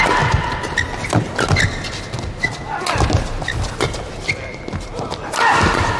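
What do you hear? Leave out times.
Badminton rally: repeated sharp cracks of rackets hitting the shuttlecock and footfalls on the court.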